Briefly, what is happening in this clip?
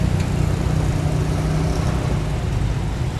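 A steady low engine hum, like a motor idling.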